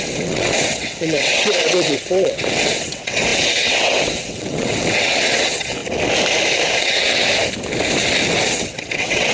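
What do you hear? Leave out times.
Skis scraping and hissing across groomed snow during a run.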